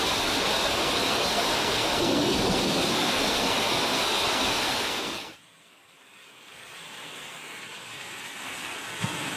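Heavy rain and gushing rainwater runoff, a loud steady rush that cuts off suddenly about five and a half seconds in. It gives way to a softer steady hiss of rain falling on a tiled roof and yard, slowly growing louder, with one brief thump near the end.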